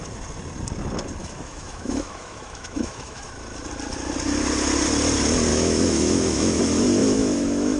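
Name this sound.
motorcycle engine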